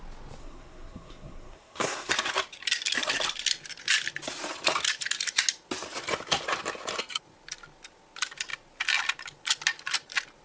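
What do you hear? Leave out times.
Small toy ambulances rolling across a wooden floor.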